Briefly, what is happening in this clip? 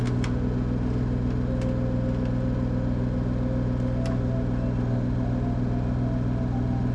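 Bobcat E35 mini excavator's diesel engine running steadily, heard from inside the cab, with a higher whine that shifts in pitch now and then as the arm works. Sharp clicks and knocks come scattered throughout.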